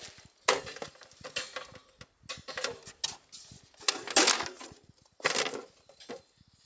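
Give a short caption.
Irregular knocks, clunks and clinks as camping gear is unloaded and set out: a wooden tabletop board and folding metal-frame tables are handled and set down.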